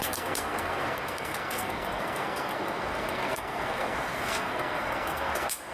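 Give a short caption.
Wood fire burning in a homemade sheet-metal tandoor-style grill, a steady rushing noise.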